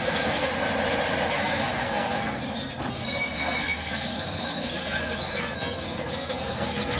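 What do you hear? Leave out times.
Shantui crawler bulldozer's diesel engine and steel tracks running steadily as it pushes rock fill.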